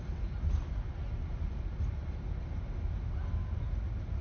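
Scania diesel engine of an ADL Enviro400 MMC double-deck bus running, heard from inside the passenger cabin as a steady low rumble mixed with road noise, with a few faint rattles.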